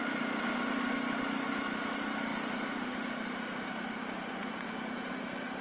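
A motor engine running with a steady drone that slowly fades away.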